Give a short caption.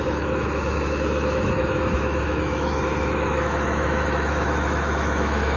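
Massey Ferguson 385 tractor's diesel engine running steadily while it drives a super seeder.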